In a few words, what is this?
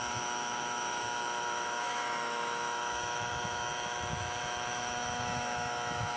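RC helicopter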